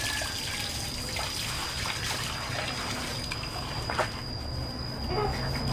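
Water running and trickling, with a thin steady high-pitched tone above it.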